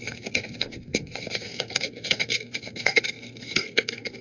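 Small scissors snipping through cardboard, a string of sharp snips at uneven intervals of roughly half a second to a second, as the blades work around a hole cut in the centre of a cardboard disc.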